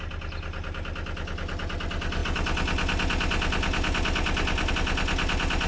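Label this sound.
boat engine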